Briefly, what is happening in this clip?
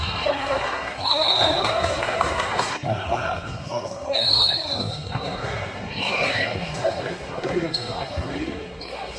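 A basketball being dribbled and bounced on a hardwood gym floor during play, the thuds echoing in the large hall, amid shouting voices of players and spectators.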